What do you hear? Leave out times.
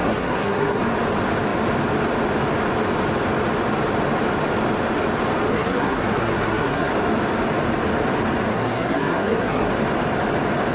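Steady cockpit noise of a Boeing 707 in flight during aerial refueling: an even rush of airflow and engine drone with several constant hum tones, unchanging throughout.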